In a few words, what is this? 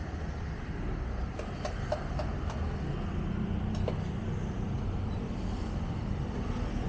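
street traffic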